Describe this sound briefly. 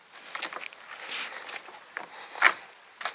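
Crolla Nex360 convertible car seat being adjusted and swivelled on its base: a series of plastic clicks and knocks, with rubbing as the seat turns.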